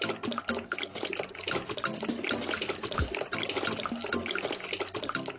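Wet cement mix pouring out of a small cup and sliding down a wire-mesh ramp: a continuous run of many small wet splats and squelches.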